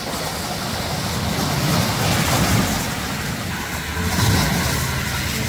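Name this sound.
ocean waves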